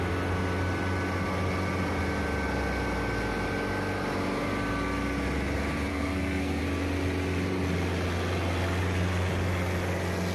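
Diesel tractor engines of a Kubota and a Mahindra Arjun Ultra running hard under heavy load as the two tractors pull against each other in a tug-of-war, a steady low drone.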